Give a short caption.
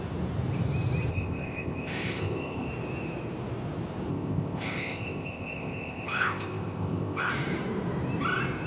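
Wild birds in a spring forest.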